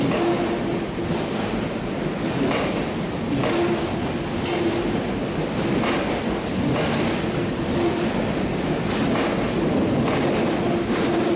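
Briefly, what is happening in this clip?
ICE 1 high-speed train rolling into a station past the platform.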